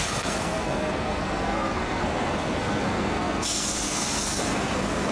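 Compressed air hissing from a standing Iyotetsu Type 50 tram: a short hiss at the start, then a louder hiss lasting about a second and a half near the end, over a steady low background rumble.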